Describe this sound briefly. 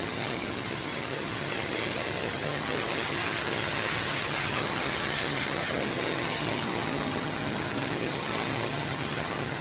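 Double-stack container cars of a BNSF freight train rolling past: a steady, loud rumble and rattle of steel wheels on rail.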